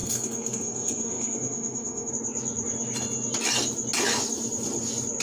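Metal spatula scraping and knocking against an aluminium kadai as dry semolina is stirred, a few short strokes with the loudest about four seconds in. A steady high-pitched whine runs underneath.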